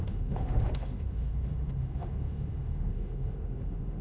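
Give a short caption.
Car driving along a narrow lane, heard from inside the cabin: a steady low engine and road rumble. Scattered small rattling clicks come through it.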